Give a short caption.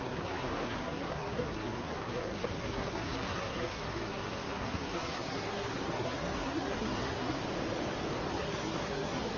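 River rapids rushing over boulders: a steady, loud rush of water.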